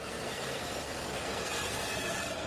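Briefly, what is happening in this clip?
Double-stack intermodal well cars rolling past, a steady rattle and rumble of wheels on rail with thin, steady squealing tones from the wheels.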